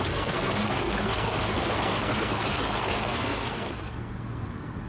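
Water of a small stream running and trickling over rocks, a steady hiss that stops about four seconds in.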